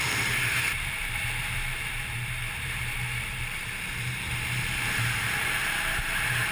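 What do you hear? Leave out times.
On-board sound of a motorcycle at road speed.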